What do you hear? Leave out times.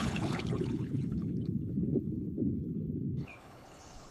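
Geese honking: about nine short, clear honks in two quick runs. Rushing river water follows and cuts off suddenly, leaving a few faint ticks.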